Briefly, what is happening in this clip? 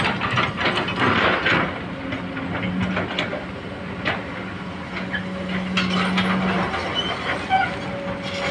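Kobelco long-reach hydraulic excavator working.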